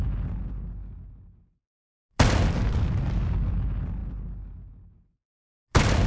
Sound effects > Natural elements and explosions
custom heavy explosive crunchy impact sound 10082025
custom_heavy_explosive_crunchy_impact_sound inspired by the fate stay night sound redesign videoes.
bang, destruction, explode, fate, noise, rock